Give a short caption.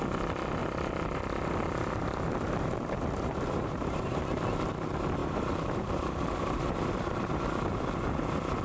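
Motorcycle engine running steadily at riding speed, with wind and road noise.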